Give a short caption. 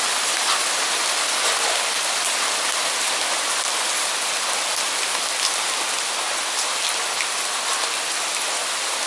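Steady rain falling.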